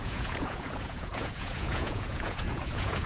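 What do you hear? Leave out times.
Strong wind buffeting the microphone with a steady low rumble, over choppy sea water splashing and slapping around a kayak.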